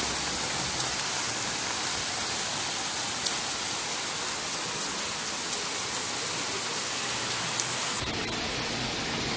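Heavy rain pouring onto paving and floodwater, a steady hiss. Near the end the sound changes character and a faint low hum comes in.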